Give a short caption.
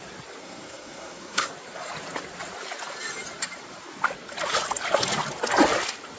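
Water splashing and trickling in a run of short bursts, with a few sharp clicks, over a steady hiss of running water.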